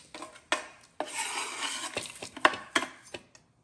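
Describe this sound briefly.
Large knife scraping chopped dark chocolate off a wooden cutting board into a mixing bowl: rasping scrapes broken by several sharp taps of the blade on the board.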